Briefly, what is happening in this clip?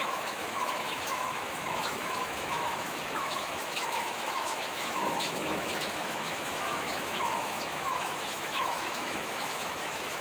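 Steady rain falling, with scattered sharp drop ticks.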